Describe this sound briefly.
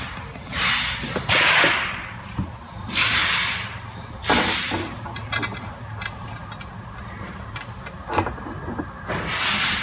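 Rustling and scraping swishes as the chair's footrest is handled and fitted by hand.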